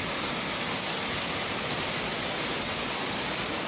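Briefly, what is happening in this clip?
Waterfall pouring over a rock face into a rock pool: a steady, unbroken rush of falling water.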